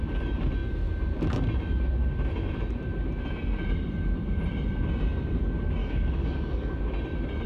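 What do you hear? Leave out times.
Freight train cars rolling past, a steady rumble with clickety-clack of the wheels over the rail joints.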